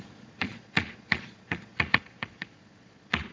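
Chalk tapping on a blackboard as words are written: a faint run of short, irregular taps, about two or three a second.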